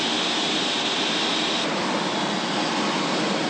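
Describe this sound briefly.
Steady jet engine and airflow noise heard inside the cockpit of a two-seat jet in flight, with a high whine that shifts in pitch a few times.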